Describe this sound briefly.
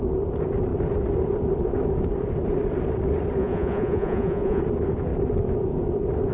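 Wind noise rushing over the Garmin VIRB action camera's microphone as the bike moves at about 30 km/h. It is a steady rumble with a constant hum underneath.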